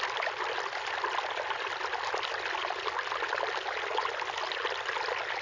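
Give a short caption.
Steady running water, an even trickling, stream-like noise without pauses.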